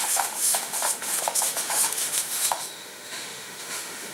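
Metal spoon stirring a thick gram-flour batter in a stainless steel bowl: repeated scrapes and clinks against the bowl. They stop about three seconds in.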